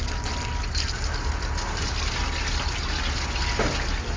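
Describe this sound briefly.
Water running from a garden hose, a steady splashing hiss.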